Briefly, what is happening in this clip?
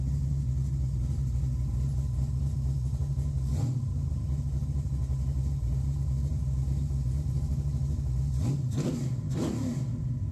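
A 410 cubic inch small-block Mopar V8 (a bored-over 360 LA with a hydraulic roller cam) running steadily on an engine test stand.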